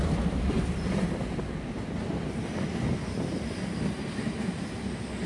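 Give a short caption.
Freight train of tank wagons passing close by, hauled by a Sri Lanka Railways M2-class diesel locomotive.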